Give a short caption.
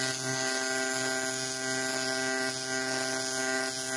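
AC TIG welding arc on an aluminium intercooler end tank.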